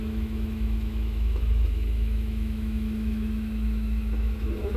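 Original Prusa i3 MK3S 3D printer printing, its X and Y axis stepper motors humming at one steady pitch through a long move, the pitch shifting slightly about one and a half seconds in. A steady low rumble runs underneath.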